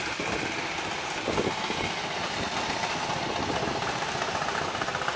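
An engine running steadily in the background.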